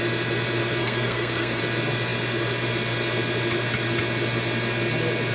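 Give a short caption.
Steady drone of running machinery: a strong low hum with many constant tones above it, unchanging throughout.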